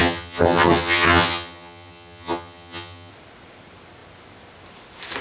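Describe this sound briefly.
A cat scrabbling and rubbing against a cardboard box.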